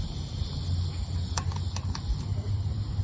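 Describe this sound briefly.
Air hissing out of a fat bike's front tyre valve as the tyre is let down.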